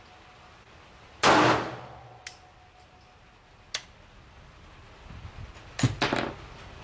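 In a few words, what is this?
pistol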